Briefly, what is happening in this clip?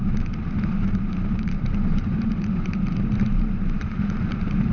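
Drift car's engine heard onboard, held at high revs for long steady stretches, with the pitch sagging and climbing again as the throttle changes.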